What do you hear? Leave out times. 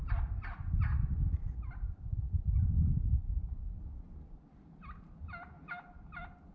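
Wild turkey hen yelping and cutting in long runs of rapid notes, several strings broken by short pauses: an agitated hen that wouldn't stop.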